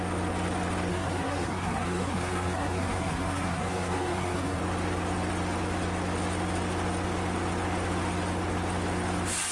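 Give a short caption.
MARC MP36 diesel locomotive standing at the platform with its engine running at a steady, loud drone.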